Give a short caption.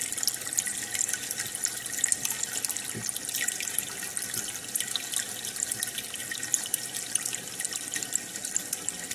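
Aquarium water trickling and bubbling steadily, with a dense patter of small drips and splashes.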